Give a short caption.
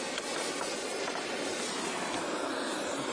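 Acetylene torch flame hissing steadily as it heats a zircaloy fuel-rod tube until it glows cherry red.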